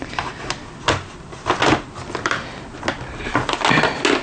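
Hard plastic bead storage tray handled and lifted on a table: a handful of short plastic clicks and knocks, a few clustered near the end as it is picked up.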